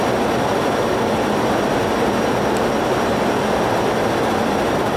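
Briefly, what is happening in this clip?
Boeing 737 flight deck on approach: a steady rush of airflow and engine noise, even throughout, with a faint high steady whine above it.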